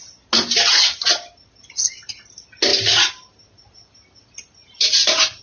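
A spoon scooping thick yogurt out of a bowl and dropping it onto the dish, three soft wet scrapes and plops about two seconds apart.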